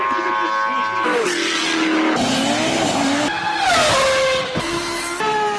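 Several different race car engines at high revs, cut together in quick succession so the sound changes abruptly about every second, the pitch rising and falling as the cars rev, shift and pass. Near the end a Ferrari FXX's V12 holds a high note that slowly falls as it goes by.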